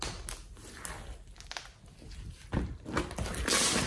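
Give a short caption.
Hands squishing, pressing and folding a large mass of glossy slime.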